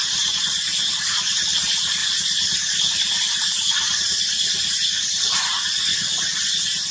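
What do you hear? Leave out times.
A steady, high-pitched insect chorus, buzzing without a break and swelling and fading in a slow, regular wave.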